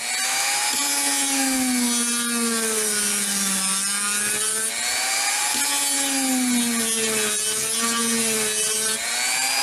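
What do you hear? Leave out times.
Dremel rotary tool on its lowest speed setting, its sanding drum grinding away a model horse's plastic mane. The motor's whine keeps sagging and recovering in pitch over a constant gritty hiss.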